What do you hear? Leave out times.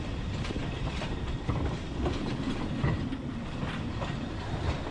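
Talyllyn Railway narrow-gauge train running along the track: a steady low rumble.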